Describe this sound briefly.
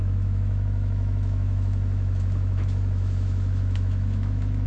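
Cat 307SSR mini excavator's diesel engine running steadily.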